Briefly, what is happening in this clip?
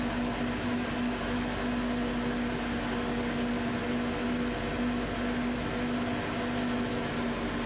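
ZiU-683B articulated trolleybus running, with a steady electrical hum and road noise throughout.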